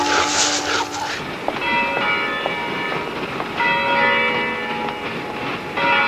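Several church bells ringing at different pitches, their long tones overlapping, over a steady background noise.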